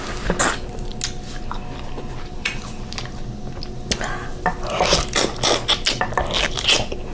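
Close-miked biting and chewing of a whole peeled pineapple, eaten face-down without hands: a run of crunchy bites into the stringy flesh, coming thicker and louder about four and a half seconds in.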